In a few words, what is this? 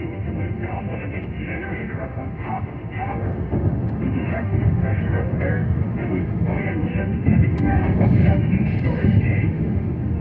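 car road noise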